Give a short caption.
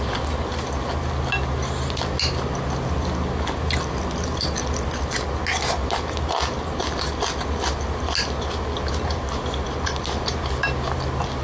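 Chewing and mouth sounds of someone eating stir-fried tteokbokki rice cakes with seafood, with scattered sharp clicks of wooden cutlery against a ceramic bowl.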